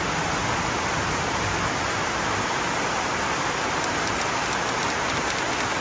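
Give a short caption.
Steady, unbroken rushing water noise, with no change in level.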